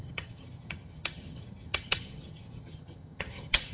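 Chalk writing on a chalkboard: a run of short, irregular taps and scratches as a word is written, with the sharpest clicks about two seconds in and again near the end.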